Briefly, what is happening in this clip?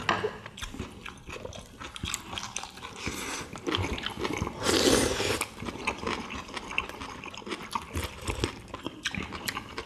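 Close-up eating sounds from several people: chewing and lip-smacking, with chopsticks clicking against bowls and plates.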